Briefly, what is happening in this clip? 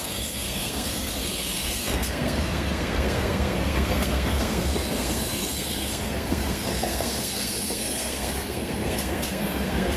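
Loaded coal hopper cars rolling past: steady wheel-on-rail rumble with rapid clicking over the rail joints and intermittent high-pitched wheel squeal.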